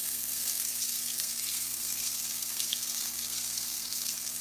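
Flour-dredged whiting fillets frying in hot grease in a cast-iron skillet, a steady sizzle as the freshly dropped fish cooks.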